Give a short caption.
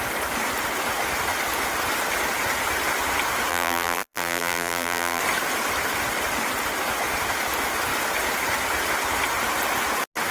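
Shallow creek rushing over and around rocks, churning where the fast, shallow flow breaks into a hydraulic jump below them.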